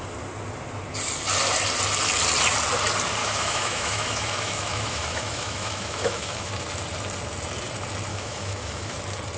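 Vada batter dropped into hot oil in a kadai, sizzling: the sizzle starts suddenly about half a second in, is loudest at first, then settles to a steadier sizzle. A single short click about five and a half seconds in.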